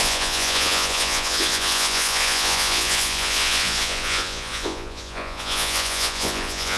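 Paper burger wrappers rustling and being crumpled, with crackly rustles throughout.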